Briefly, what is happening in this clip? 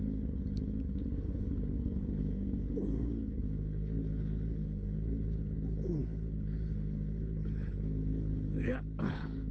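Suzuki GSX-R600 sport bike's engine idling steadily.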